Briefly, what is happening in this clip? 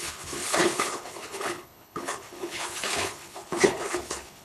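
Cardboard box scraping and rustling as a cat rolls, squirms and claws around inside it, in irregular scratchy spells.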